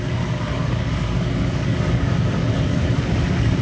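Steady rushing hum of shop machinery running continuously, heaviest in the low end, with no single event standing out.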